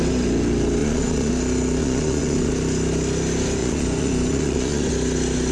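ATV (quad bike) engine running while the quad is ridden at a steady pace, giving a steady engine note with little change in pitch.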